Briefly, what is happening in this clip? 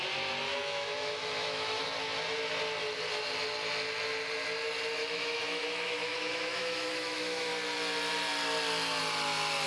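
Square-body Chevrolet pulling truck's engine at full throttle under heavy load as it drags a weight-transfer sled. The revs climb at the launch and hold high with slow swells.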